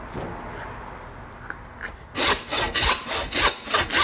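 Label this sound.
hand saw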